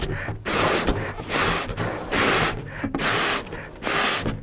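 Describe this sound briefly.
Two people blowing up latex balloons as fast as they can.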